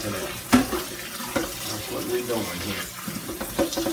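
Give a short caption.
Tap water running into a kitchen sink over a metal colander as marinated chitterlings are rinsed and worked by hand, with occasional clicks of handling. A voice is heard over the water.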